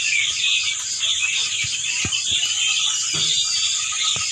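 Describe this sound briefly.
A crowded shed of caged quails calling all at once: many overlapping high chirps and short gliding calls, over a steady high-pitched hiss.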